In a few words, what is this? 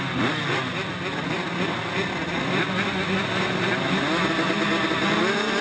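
motorcycle engine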